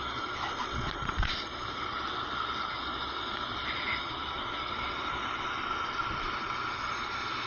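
Steady outdoor rush with a faint steady tone running through it, and a quick cluster of sharp knocks about one and a half seconds in.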